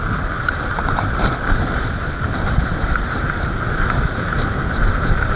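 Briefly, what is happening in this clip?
Bicycle tyres rolling over packed, rutted snow and ice: a steady low rumble with small clicks and knocks now and then.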